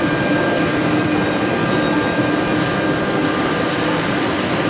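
Several high-speed router spindles on a CNC tenoning machine running and cutting into wood: a loud, steady machine noise with a few held whining tones over a dense hiss.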